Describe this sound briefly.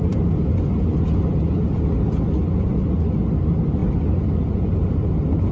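Jet airliner's takeoff roll heard from inside the cabin.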